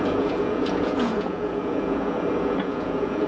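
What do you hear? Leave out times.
Hydraulic forging press running with a steady hum while its die presses into a red-hot steel hammer head, with a few sharp clicks.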